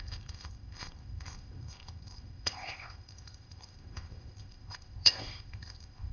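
Homemade beef-and-potato dog food being stirred with a little added water in a bowl: irregular soft squelching and scraping, with two sharp clicks about two and a half and five seconds in.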